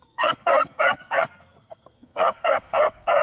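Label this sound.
dog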